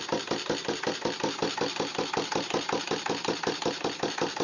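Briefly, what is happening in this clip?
Stover/Duro AC 1/2 HP antique air-cooled single-cylinder stationary engine running steadily, with a rapid even beat of exhaust pulses.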